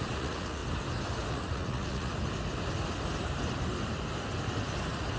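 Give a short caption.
Steady low rumble and hiss of a tour boat under way, heard from its open deck, with wind on the microphone.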